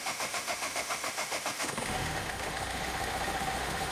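Renault 1.5 dCi four-cylinder common-rail diesel being cranked by the starter, a rhythmic chugging of about five or six beats a second, then catching about two seconds in and settling into a steady idle. It idles without the earlier vibration now that two of its four injectors have been replaced.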